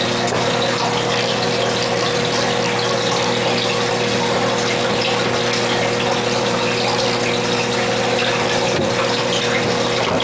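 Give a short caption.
A kitten batting a small toy ball across a tiled floor: a few sharp taps and clatters.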